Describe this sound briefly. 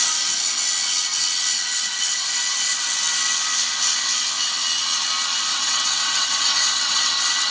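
Electric angle grinder grinding steel around the centre hub of a tractor wheel plate: a steady high whine over a harsh grinding hiss.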